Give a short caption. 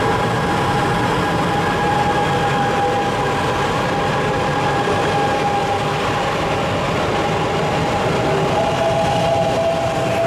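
Electric passenger trains running through an underground station's tunnel.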